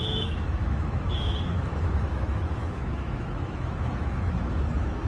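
Steady low, noisy background with two short, high-pitched beeps about a second apart near the start.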